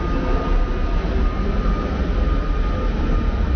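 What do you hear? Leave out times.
Berlin S-Bahn electric train pulling out: a steady electric hum.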